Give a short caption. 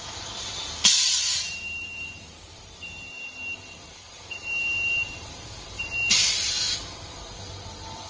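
Small blister packing machine working a sealing cycle.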